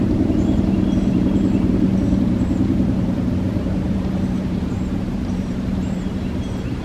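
A steady low engine drone, with a small bird repeating short, high, thin chirps about twice a second over it.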